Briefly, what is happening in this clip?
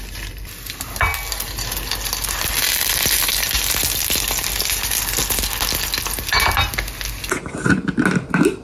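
Home cooking sounds.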